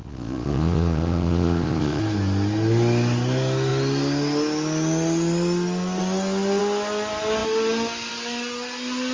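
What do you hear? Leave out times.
Turbocharged Honda B16A3 1.6-litre VTEC four-cylinder making full-throttle pulls on a chassis dyno with only a 3-inch up pipe for exhaust.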